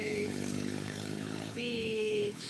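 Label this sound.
engine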